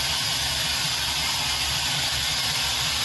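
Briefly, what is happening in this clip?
Coolant mist spraying with a steady hiss over the spindle and end mill cutting a round pocket in aluminium on a CNC-converted Grizzly G0704 milling machine.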